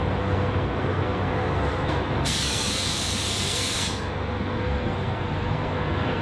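Steady rushing air noise with a low hum; about two seconds in, a gravity-feed paint spray gun is triggered and hisses with compressed air for about a second and a half, then stops.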